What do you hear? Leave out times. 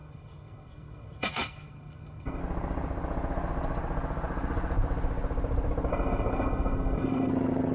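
Slavia 618 spring-piston air rifle firing five single shots, each a sharp crack with a small click just before it, its piston resealed with hot glue in place of a burnt leather seal.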